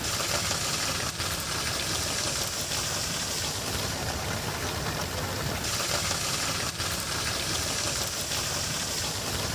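Swaraj 8100EX combine harvester running steadily while its unloading auger pours threshed wheat into a trolley, the engine drone mixed with an even hiss of falling grain.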